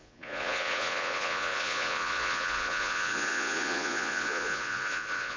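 Large countertop blender starting up about half a second in and then running steadily, blending a small batch of cashews in a little water.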